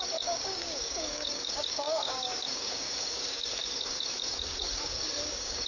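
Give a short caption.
Insects in the field: a steady high-pitched drone.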